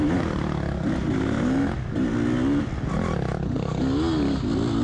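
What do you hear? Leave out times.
Rieju enduro dirt bike's engine under way on a wooded trail.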